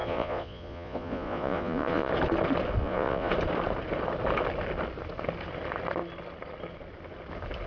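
Hardtail electric mountain bike with a knobby fat tyre rolling over loose gravel and cinders: the tyres crunch and the bike rattles over the bumps. Two sharp knocks come about two and five and a half seconds in.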